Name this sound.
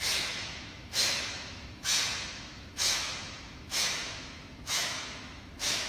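breathing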